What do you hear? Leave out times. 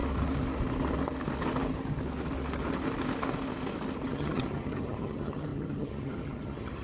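Mountain bike rolling fast down a dirt jump trail: tyre and wind noise with a steady buzz from the rear freehub ratchet while coasting. The buzz breaks off briefly a few times.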